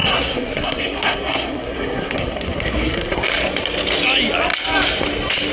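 Street hockey play heard from a helmet-mounted camera: a steady rush of wind and movement noise, a few sharp knocks, the loudest near four and a half seconds in, and distant shouts from players.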